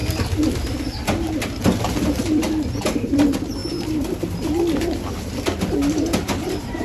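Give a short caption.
A group of pigeons cooing together in a continuous low murmur, with scattered short clicks throughout.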